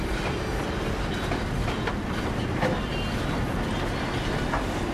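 Road noise heard inside a moving car's cabin on a snow- and slush-covered street: a steady low rumble of tyres and engine, with a few light clicks scattered through it.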